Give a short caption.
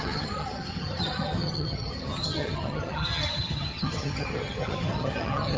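Indoor basketball game on a hardwood court, echoing in a large gym. A basketball bounces on the floor, sneakers give short high squeaks, and players and spectators call out in indistinct voices.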